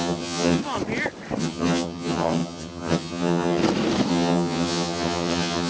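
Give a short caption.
Dog sled under way on snow: a steady rushing scrape of the runners over the snow, with wind buffeting the microphone. Brief high cries break in a few times.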